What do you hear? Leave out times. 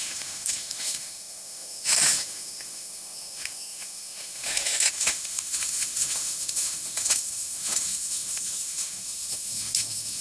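Steady high-pitched chirring of night insects such as crickets.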